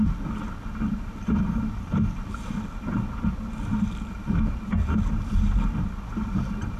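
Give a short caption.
Sailing yacht's inboard diesel engine running steadily as the boat motors away from the quay.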